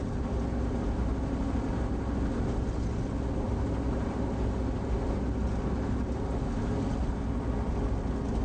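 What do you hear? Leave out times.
Opel Blazer at highway cruising speed, about 100–110 km/h, heard from inside the cabin: a steady engine drone with a low hum, mixed with tyre and wind noise.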